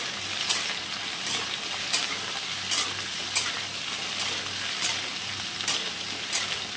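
Pointed gourd (parwal) pieces frying in hot mustard oil in a metal kadhai, sizzling steadily, while a metal spatula stirs and turns them with a sharp scrape against the pan roughly every three-quarters of a second.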